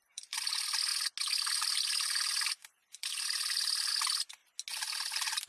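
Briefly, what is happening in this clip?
Flat metal file rasping on a plastic oil filler cap in several runs of strokes with short pauses between them.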